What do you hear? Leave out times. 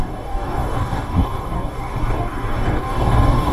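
Royal Enfield Himalayan's 411 cc single-cylinder engine running on the move under a steady low rumble of wind.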